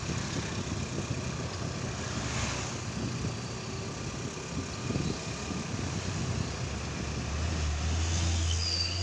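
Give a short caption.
Wind buffeting the microphone over the running engine of the vehicle carrying the camera as it rides along a street, with passing traffic.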